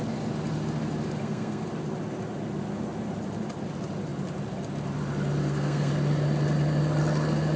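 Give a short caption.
Nissan Patrol GQ's RD28 2.8-litre straight-six diesel, turbocharged to 13 psi and breathing through a 3-inch exhaust with no mufflers, running while driving, heard from inside the cabin.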